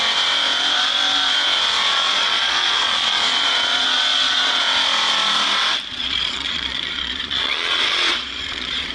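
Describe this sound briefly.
Makita high-speed rotary polisher with an orange buff and brown rouge, running against aluminum diamond plate. Its motor whine wavers up and down as the buff is pressed and moved over the plate.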